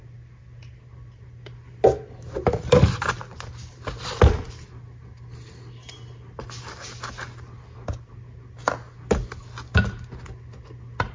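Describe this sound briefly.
Needle-nose pliers and other metal hand tools handled on a wooden workbench.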